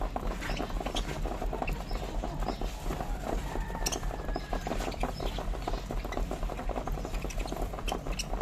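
A flock of budgerigars feeding at a seed tray: a steady run of many small, quick clicks and ticks from beaks pecking and cracking seed, with a faint short chirp about three and a half seconds in.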